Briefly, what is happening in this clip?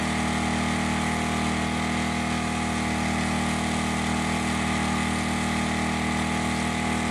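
Corded electric hammer drill running steadily without a break, drilling into concrete.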